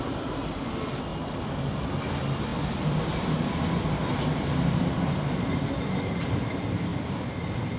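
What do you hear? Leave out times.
Passenger train moving along a station platform.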